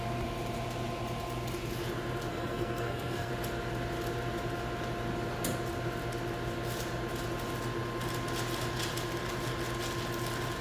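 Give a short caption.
Steady machine hum of a sandwich shop's equipment, several held tones droning without change, with scattered faint clicks and rustles.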